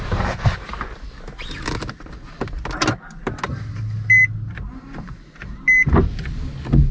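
Infiniti G35's push-button ignition switched on: a brief low hum, then the dashboard warning chime beeping about every second and a half. Near the end come knocks and the whir of a small electric motor.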